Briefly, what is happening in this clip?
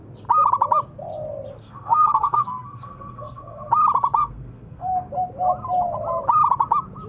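Zebra dove (perkutut) cooing.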